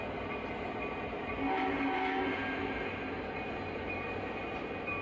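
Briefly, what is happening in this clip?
O-gauge model train running on the track with a steady rolling hum.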